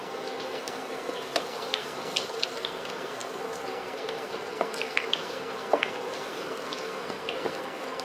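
Batter-coated paneer pieces frying in hot oil in a non-stick pan: a steady sizzle with scattered crackles and pops, over a steady low hum.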